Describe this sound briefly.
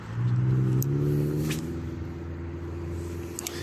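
A car engine running.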